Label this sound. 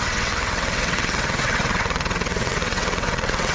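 helicopter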